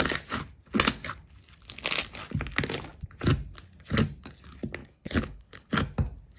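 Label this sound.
slime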